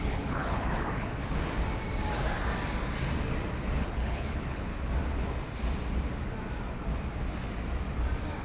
Yilan Station, Taiwan - In the station hall
In the station hall, Japanese tourists sound, Stations broadcast audio messages, Train traveling through the platform, Binaural recordings, Zoom H4n+ Soundman OKM II